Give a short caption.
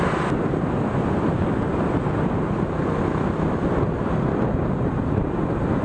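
Wind rushing over the microphone of a camera moving along in dense motorbike traffic, over the steady running of motorbike engines.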